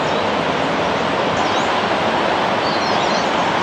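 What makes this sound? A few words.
waterfall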